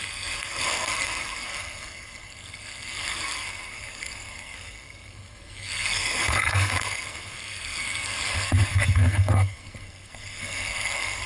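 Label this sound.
boat wake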